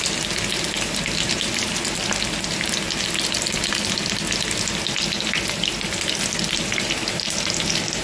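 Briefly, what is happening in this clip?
Breaded chicken nuggets shallow-frying in hot oil in a frying pan: a steady, dense crackle and sizzle.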